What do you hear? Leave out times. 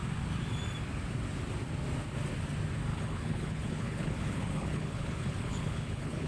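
Motor scooters running at low speed in a dense, slow-moving traffic jam: a steady, unbroken engine hum.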